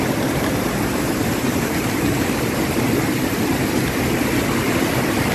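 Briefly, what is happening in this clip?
Steady rush of water pouring over the small waterfalls at an old water mill on a town river.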